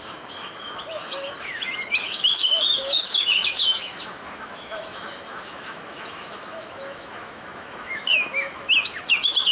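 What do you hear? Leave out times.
A nightingale singing.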